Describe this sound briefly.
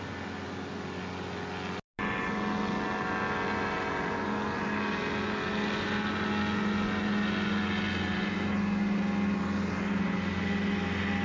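Powered paraglider's motor and propeller buzzing steadily overhead.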